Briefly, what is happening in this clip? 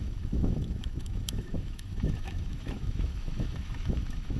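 Riding noise from a camera on a mountain bike rolling over a gravel dirt track: an uneven low rumble of tyres and wind on the microphone, with scattered clicks and rattles.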